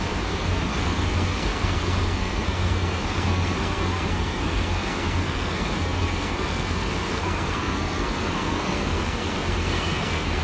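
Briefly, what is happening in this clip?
Steady rushing of shallow river rapids, with a low, uneven rumble underneath.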